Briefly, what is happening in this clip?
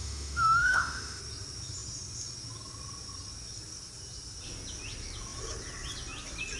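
Jungle ambience: a steady high drone of insects.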